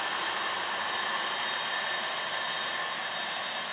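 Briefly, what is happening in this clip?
McDonnell Douglas DC-10-30 freighter (FedEx MD-10) taxiing on its three General Electric CF6-50 turbofans at low power: a steady jet whine with high whistling tones over a broad rush, slowly fading as the aircraft moves away.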